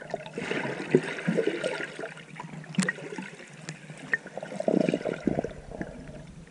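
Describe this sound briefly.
Muffled water noise and bubbling heard through an underwater camera housing as a snorkeler swims.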